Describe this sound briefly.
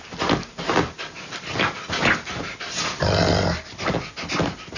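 Dog growling low in three short spells, with quick breathy panting between them.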